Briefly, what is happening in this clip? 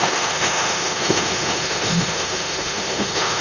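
Chicken pieces and onions sizzling in hot oil in a frying pan while a spatula stirs in tomato paste. A steady hiss is broken by a few sharp clicks of the spatula against the pan.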